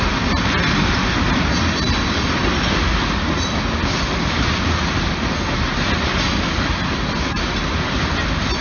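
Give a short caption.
A freight train of empty ethanol tank cars rolling steadily past, with a constant rumble of wheels on rail, scattered clicks over the rail joints and a few brief faint wheel squeals.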